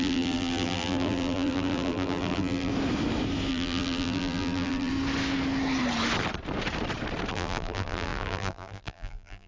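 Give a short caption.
Sport motorcycle engine held at high revs with heavy wind noise over a helmet camera.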